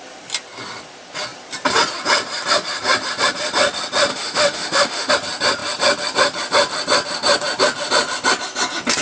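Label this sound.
piercing saw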